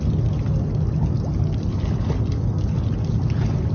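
Seawater washing against the steel bow of an anchored ship, over a steady low rumble.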